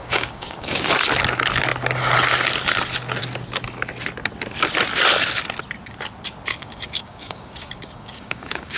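Hand trowel digging and scraping through loose garden soil: scattered crunches and small clicks, with two longer scraping rustles, one about half a second in and one a little past the middle.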